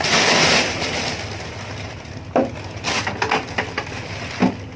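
Plastic bag rustling, then a handful of sharp knocks and taps as a wooden hi-fi speaker cabinet is handled and set down on a tile floor.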